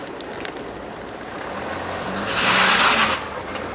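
A car passing on a wet road: tyre hiss swells to a peak about three seconds in, then falls away quickly, with a faint engine hum underneath.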